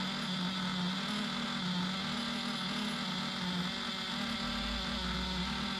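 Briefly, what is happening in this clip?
Newly built nitro RC engine running steadily at a fast idle during its break-in.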